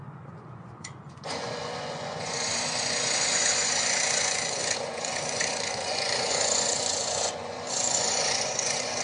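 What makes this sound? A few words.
wood lathe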